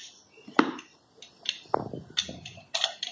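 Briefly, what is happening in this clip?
Utility knife cutting open a cardboard phone box: irregular crackles, scrapes and clicks of the blade and packaging, coming in short clusters with brief lulls between.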